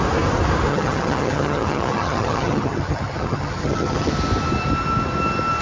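Historic F-line electric streetcar running along the rails, a steady rumble with clattering knocks. About three and a half seconds in, a steady high-pitched whine joins it.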